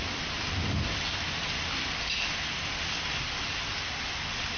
Soundscapes > Nature
Thunder & rain
Recording of a natural thunderstorm featuring distant rumbles of thunder, occasional lightning cracks, and steady rainfall. Self recorded with DJI osmo pocket 2 camera.
rainstorm, thunderstorm, lightning, weather, storm, thunder, rain, field-recording